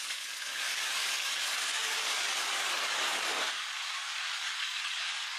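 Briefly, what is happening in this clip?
Norfolk Southern freight train rolling past at close range.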